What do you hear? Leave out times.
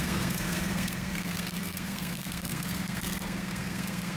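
Steady hum of a parked Boeing 787's cabin air system: a constant low drone under an even rush of air.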